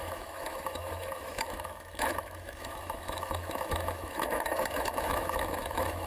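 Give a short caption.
Mountain bike riding downhill on a rough dirt and stone singletrack: continuous tyre noise and bike rattle, with frequent sharp knocks as the wheels strike rocks and roots.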